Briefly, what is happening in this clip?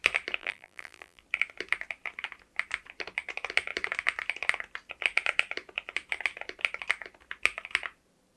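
Continuous typing on a Monsgeek M1 mechanical keyboard with stock, factory-lubed KiiBOOM Topaz polycarbonate switches, a polycarbonate plate, lubed stabilizers and XDA-profile keycaps.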